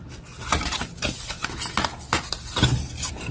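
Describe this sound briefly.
Paper gift-card holder and plastic gift card being handled: light paper rustles and scattered small clicks and taps as the card is folded into the holder and tucked into its slots.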